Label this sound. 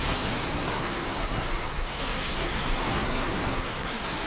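waves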